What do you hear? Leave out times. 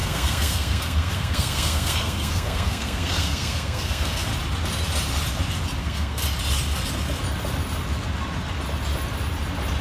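Freight train of high-sided open wagons rolling past at close range: a loud, steady rumble with the clatter of wheels over rail joints.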